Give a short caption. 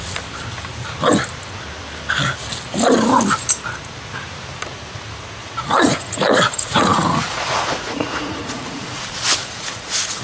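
White poodle-terrier dog barking in short, sharp barks that come in irregular clusters.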